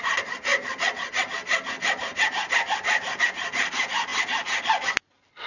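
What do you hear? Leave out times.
A hand file rasps back and forth in quick repeated strokes on a metal part clamped in a vise.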